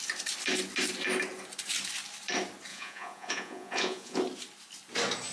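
Steel lathe tooling being handled and set in place at the stopped lathe: about a dozen irregular metal knocks and clinks, some ringing briefly, with a louder knock near the end.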